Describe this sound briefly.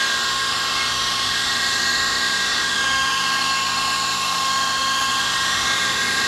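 Thunder Tiger Raptor 50 radio-controlled helicopter in flight: its two-stroke nitro glow engine and rotor give a steady, high-pitched whine whose pitch drifts slightly up and down as it manoeuvres.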